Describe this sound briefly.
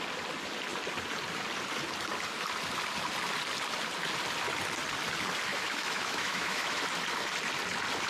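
Oak Creek's running water, a steady rushing stream sound.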